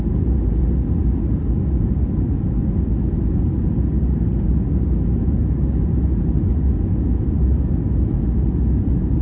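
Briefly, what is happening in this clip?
Cabin noise inside an Airbus A321neo on approach: the steady low rumble of its Pratt & Whitney geared turbofan engines and rushing airflow, with a faint steady hum above it.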